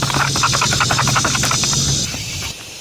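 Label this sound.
fork whisking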